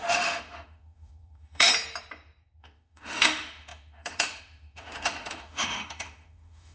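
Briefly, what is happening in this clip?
Metal tubing clanking and rattling against the chop saw's steel vise and base as it is handled and clamped: a string of sharp metal-on-metal clanks, each with a short ring, over a low steady hum.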